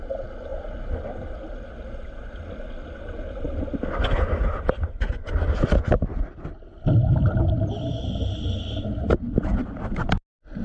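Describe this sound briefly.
Underwater sound of a diver breathing through a regulator.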